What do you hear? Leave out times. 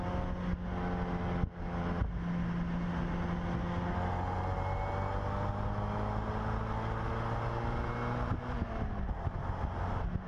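Mazda NC Miata's 2.0-litre four-cylinder running through a Flyin' Miata axle-back exhaust while driven under load, about 10 to 15% louder than the stock muffler.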